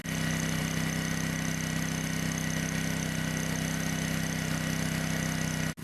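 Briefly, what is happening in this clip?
Engine of a large water pump running steadily at a constant speed, pumping water out of a lake.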